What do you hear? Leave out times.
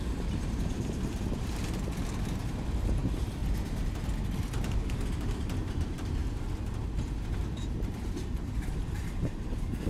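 Freight cars rolling past close by: a steady loud rumble and clatter of steel wheels over the rails and the crossing.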